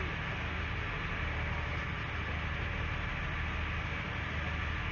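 River ferry boat's engine running at a steady low drone, with a steady rushing noise over it.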